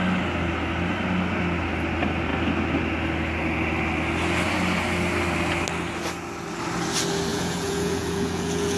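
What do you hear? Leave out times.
Caterpillar 325L excavator's diesel engine running under hydraulic load, its pitch shifting as the arm works.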